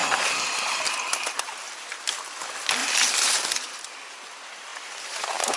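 Leaves and stems of dense streamside plants rustling as they are pushed aside. The loudest burst comes about two and a half seconds in, followed by a quieter lull.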